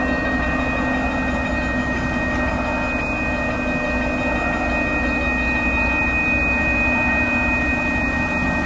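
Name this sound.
railroad track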